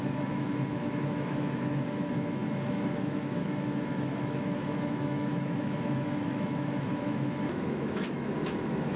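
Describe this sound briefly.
Gas forges running with a loud, steady noise and an even hum.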